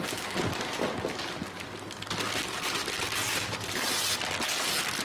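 Gift-wrapping paper being torn and crumpled as a present is unwrapped: a run of crackling rustles that grows busier and louder in the second half.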